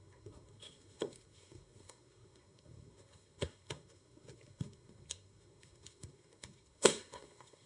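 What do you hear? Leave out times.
Pliers and a Swiss Army knife tool prying, cutting and snapping at the black plastic tower on a smoke detector's circuit board: scattered sharp clicks and cracks of plastic.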